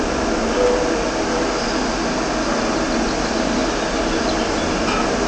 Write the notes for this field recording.
the sounds of the factory resonating through a drainpipe on the corner of the building. recorded with contact mics.